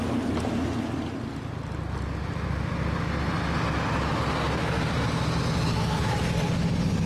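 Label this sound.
road traffic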